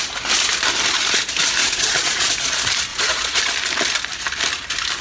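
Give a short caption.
Aluminium foil crinkling and crackling continuously as a sheet is wrapped around a wadded foil shape and squeezed by hand.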